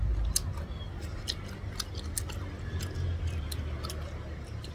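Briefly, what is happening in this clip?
Close-up crunchy chewing of crisp young green mango, with scattered sharp clicks and the occasional scrape of a metal spoon in a ceramic bowl.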